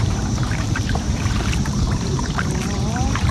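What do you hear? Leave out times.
A kayak being paddled on calm water: paddle strokes splashing and dripping.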